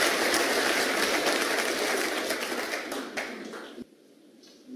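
Snooker audience applauding a pot, the clapping thinning out and then cutting off abruptly about four seconds in. A single light tap follows about a second later.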